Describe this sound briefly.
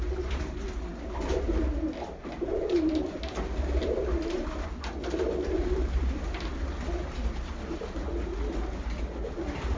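Pigeons cooing in a loft, several overlapping rolling coos, over a steady low hum with a few sharp clicks. The birds are Polish Murzyn pigeons.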